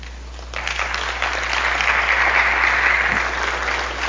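Audience applauding, the clapping starting just under a second in, swelling, then easing off slightly.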